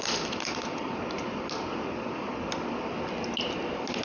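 Plastic screw cap on a jelly-drink spout pouch being twisted open: a quick run of sharp plastic clicks and crackles in the first second, one more crackle a little later, and a short high squeak near the end as the pouch is squeezed.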